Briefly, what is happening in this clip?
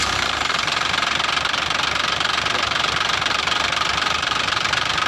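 Cab-over diesel truck engine running steadily just after being started, with its injector nozzles freshly adjusted by hand to cure white exhaust smoke.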